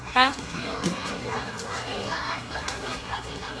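Children's voices and chatter in the background, with a short close "huh?" near the start.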